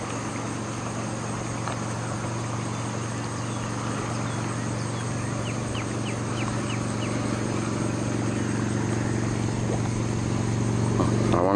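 A motor running steadily with a low even hum that slowly grows louder through the second half. About halfway through, a bird gives a quick series of about six short high chirps.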